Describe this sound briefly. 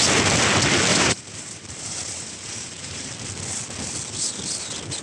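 Wind buffeting the microphone of a phone on a moving motor scooter, loud and rough.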